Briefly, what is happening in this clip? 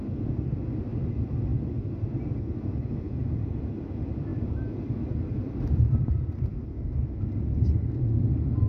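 Cabin rumble of a Ryanair Boeing 737 rolling fast along the runway, heard from a window seat over the wing.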